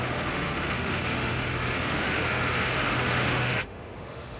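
Loud, steady mechanical running noise with a constant low hum under a dense hiss. It cuts off suddenly near the end, leaving a quieter steady background hiss.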